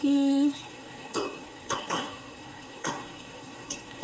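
A handful of short, sharp clicks and clinks, about five spread over three seconds, as a black thermos flask is tipped over a ceramic bowl to pour hot water onto instant oatmeal.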